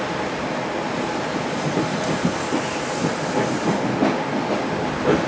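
Chu-Kuang express passenger carriage rolling along the track, heard from inside the carriage: a steady rumble with irregular wheel knocks and clacks over the rail joints, and a higher hiss in the middle.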